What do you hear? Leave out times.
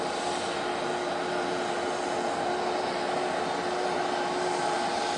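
Steady drone of a large ship's machinery, with a constant hum over the rumble.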